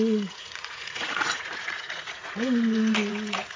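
Sharp plastic clicks and clacks from a toy train set being handled and run, a few of them near the end. Two short hummed vocal sounds from a person come in, the second longer and held.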